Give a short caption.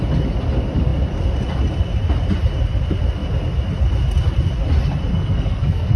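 Heritage train running along the track with a continuous low rumble and a steady high-pitched wheel squeal.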